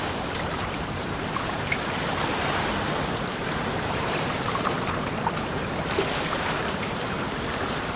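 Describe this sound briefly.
Steady outdoor noise of wind and water with a low rumble underneath, broken only by a few faint ticks.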